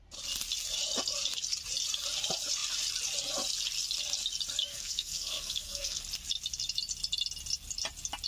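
Mustard oil sizzling and spattering in a hot kadai: a steady hiss with scattered pops that starts suddenly just after the beginning.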